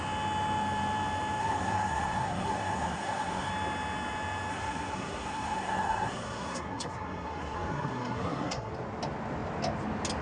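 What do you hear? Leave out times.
Jungheinrich EMC B10 electric stacker's hydraulic lift pump motor running with a steady high whine as the forks rise up the mast.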